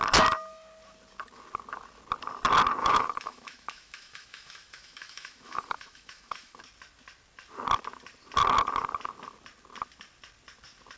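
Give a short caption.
Paintball marker firing.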